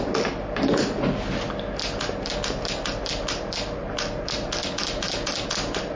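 Wooden flapping-fish automaton worked by hand: a rapid, uneven run of light clicks, about four or five a second, as its spring-loaded pin pops in and out and the fish mechanism moves freely again after being bound up by superglue.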